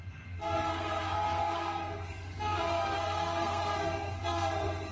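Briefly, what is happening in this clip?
Freight locomotive air horn sounding for a grade crossing.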